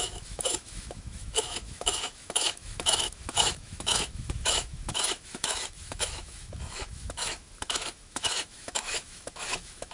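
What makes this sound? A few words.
scraping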